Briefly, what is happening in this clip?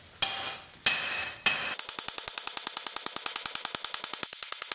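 Hand hammer striking red-hot O1 tool steel on an anvil, each blow with a short metallic ring.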